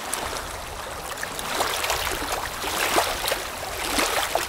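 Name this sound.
water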